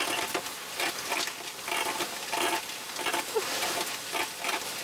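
A hand carving gouge scraping and cutting short strokes into a wooden board, a quick irregular series of small scrapes, about two or three a second.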